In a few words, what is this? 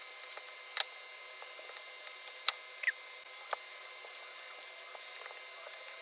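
food preparation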